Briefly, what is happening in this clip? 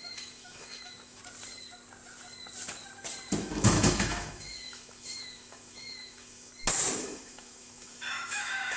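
Domestic fowl calling in the background.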